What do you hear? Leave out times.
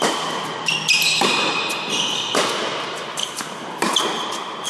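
Tennis balls struck back and forth in a rally on an indoor hard court.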